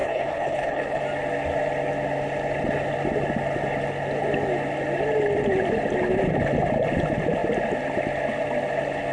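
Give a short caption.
Underwater sound of an indoor swimming pool picked up by a submerged action camera: a steady machine hum with several fixed tones carried through the water, over muffled splashing and gurgling from a child kicking nearby.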